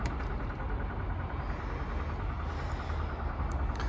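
A steady low mechanical hum with a faint fast, even ticking pattern running through it, with a few light clicks near the start and one just before the end.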